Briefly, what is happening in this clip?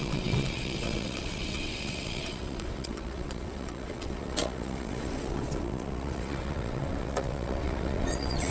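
Engine and road noise inside a car driving slowly, picked up by a dashcam microphone: a steady low rumble.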